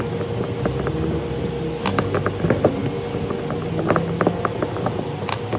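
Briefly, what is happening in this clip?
Scattered clicks and taps of a plastic Johnson/Evinrude outboard carburetor body and small screwdrivers being handled on a workbench, over a steady faint hum. Late on, one short hiss.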